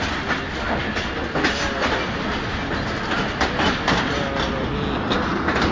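Train running along the track, heard from aboard a passenger coach: a steady rumble with wheels clacking irregularly over rail joints.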